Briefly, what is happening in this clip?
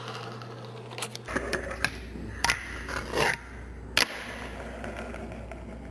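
Fingerboard tricks: sharp clacks of the small board's tail popping and landing, several spread through, with short bits of wheels rolling and scraping on the surface in between.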